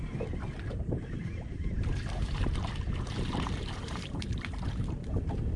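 Wind buffeting the microphone as a low, steady rumble. A hooked fish splashes at the water's surface beside the boat, with a few short, sharp splashes about four seconds in.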